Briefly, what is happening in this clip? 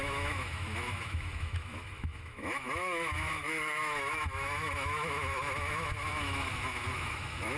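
Motocross bike engine revving hard again and again, its pitch climbing through each gear and dropping at the shifts, with a few short dips where the throttle is shut off. Wind rushes over the helmet-mounted camera.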